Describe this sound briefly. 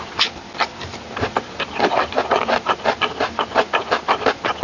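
Mouth chewing japchae (glass noodles with vegetables and rice): a rapid, continuous run of wet clicks and smacks.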